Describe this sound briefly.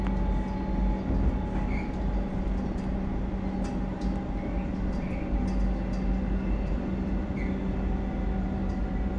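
Comeng electric multiple unit heard from inside the carriage while running: a steady rumble and hum with a motor whine that falls slowly in pitch as the train loses speed, and occasional faint clicks.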